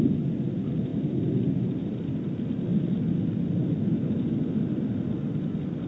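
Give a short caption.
Wind on an outdoor nest-camera microphone.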